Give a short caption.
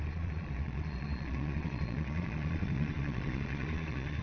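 Road traffic running by with a steady low rumble.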